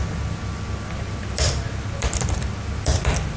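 Computer keyboard typing in short, irregular runs of keystrokes: a quick cluster at the start, a pause of over a second, then a single sharp stroke followed by small groups of clicks.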